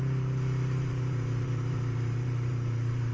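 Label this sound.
car engine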